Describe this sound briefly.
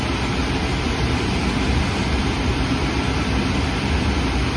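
Tesla Model 3's cabin HVAC blower running hard during the service-menu HVAC self-test, a steady rush of air from the dash vents during the test's hot-air stage.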